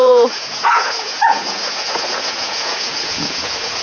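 Dog giving two short barks, about a second and one and a half seconds in, over a steady high hiss.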